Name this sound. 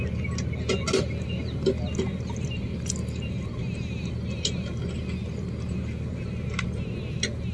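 ambient clicks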